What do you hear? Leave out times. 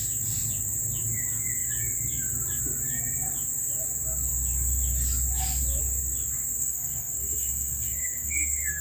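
Short bird chirps and calls scattered over a steady, high-pitched insect drone.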